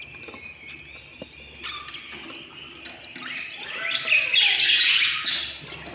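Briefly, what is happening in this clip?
Budgerigars chirping and giving harsh squawks again and again in a nest box where the chicks are being handled.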